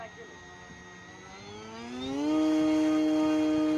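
RC model airplane's motor and propeller throttling up for a hand launch: a faint steady whine rises in pitch about two seconds in, then holds loud and steady.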